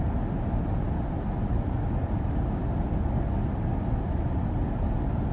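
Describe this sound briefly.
Outdoor air-conditioner condenser unit running: a steady low hum and rush of air from its fan, with no change in level or pitch.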